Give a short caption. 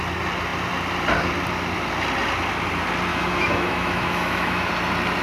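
Tractor engines running. First comes a steady engine hum with a low drone.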